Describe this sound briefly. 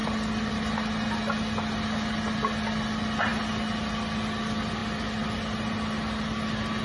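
Heavy truck engine growing louder as it passes close.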